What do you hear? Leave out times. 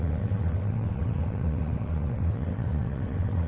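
Steady low hum of room noise.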